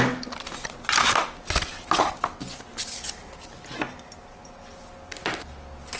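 Clear plastic blister packaging crackling and snapping as it is pulled apart by hand, in several short bursts with quiet between them.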